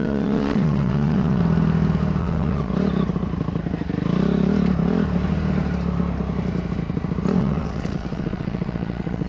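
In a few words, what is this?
dirt bike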